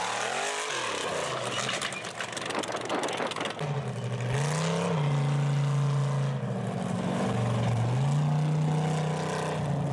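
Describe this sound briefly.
Mega mud truck's engine revving hard, its pitch rising and falling over and over as the driver works the throttle.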